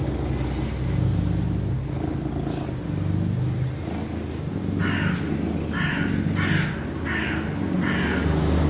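Domestic cat purring steadily up close, a low continuous rumble. A little past halfway, five short harsh calls come in quick succession, about two a second.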